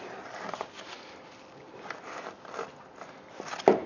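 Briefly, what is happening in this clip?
Hand tools and plastic fuel-line fittings being handled in an engine bay: scattered clicks and light knocks.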